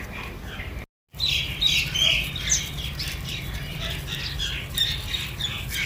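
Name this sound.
bird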